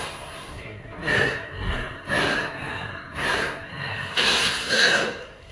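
A girl gasping for breath: about half a dozen labored breaths roughly a second apart, acted as an asthma attack.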